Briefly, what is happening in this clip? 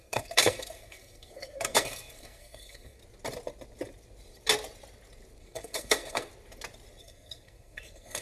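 Irregular sharp clinks and knocks of hard objects striking together, over a faint steady low hum.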